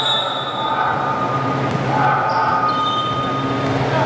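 Basketball shoes squeaking on the indoor court floor as players cut and stop: high squeals, a longer one at the start and a few short ones in the second half, over the steady din of the gym.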